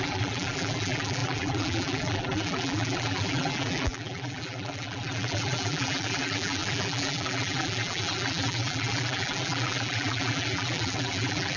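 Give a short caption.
Chicken wings frying in hot oil in a pan, the oil sizzling and bubbling steadily.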